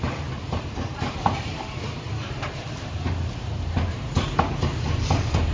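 Cleaver chopping roast meat on a wooden chopping block: a string of irregular sharp knocks over a steady low hum.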